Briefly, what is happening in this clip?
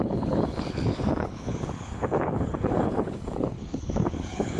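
Cummins NTC 14-litre inline-six turbo diesel of a 1988 Freightliner FLC semi running under varying throttle, its rough rumble overlaid by a high turbocharger whine that rises and falls several times.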